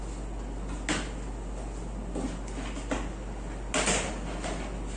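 Snap-on plastic lid of a storage tub being worked loose and lifted off: a few dull plastic clicks and knocks, the clearest about a second in and just before four seconds.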